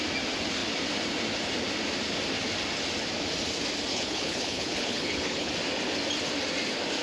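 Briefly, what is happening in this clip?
Freight train of open goods wagons, hauled by a Czech class 182 electric locomotive, rolling past: a loud, steady rolling noise with thin squealing tones from the wheels.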